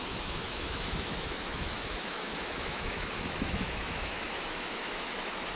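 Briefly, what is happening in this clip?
Steady rushing of water from a cascading waterfall, an even hiss-like roar with no break.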